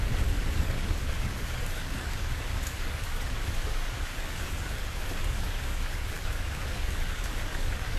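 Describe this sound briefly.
Rain falling steadily on a roof.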